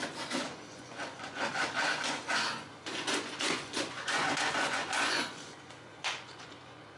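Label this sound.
bread knife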